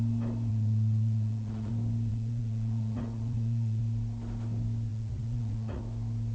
Bruges, Belgique - Brugge bells
The Brugge bells in the Onze-Lieve-Vrouwkerk. Recorded inside the tower with Tim Martens and Thierry Pauwels.
This is the solo of the biggest bell.